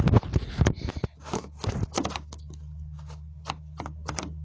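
Handling noise from a phone: irregular clicks and rubbing as it is moved in the hand, close to its microphone, loudest in the first second or so. A steady low hum runs underneath from about a second in.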